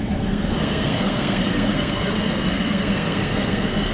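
Airplane lavatory push-button sink tap running a thin stream of water into the basin, a steady hiss that grows stronger about a second in. Underneath is the steady drone of the aircraft cabin.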